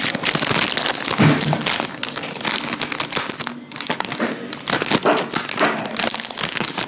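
Foil wrapper of a Pokémon trading-card booster pack being ripped open and crinkled by hand: a dense run of sharp, irregular crackles and rustles, with a short lull about halfway through.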